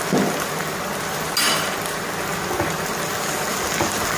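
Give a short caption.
Chopped okra frying in hot oil in a metal kadhai with a steady low sizzle.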